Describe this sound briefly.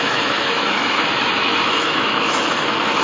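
International rolloff truck's turbodiesel engine working hard under load while the stuck truck tries to pull free, its rear wheels spinning in grass.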